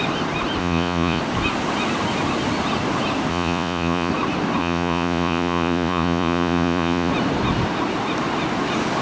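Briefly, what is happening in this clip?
Ocean surf breaking steadily on rocky sea stacks, with gulls calling in long runs of quick, repeated high notes over it for much of the time.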